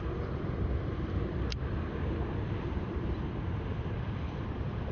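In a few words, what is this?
outdoor ambience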